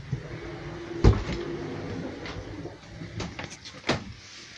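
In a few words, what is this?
door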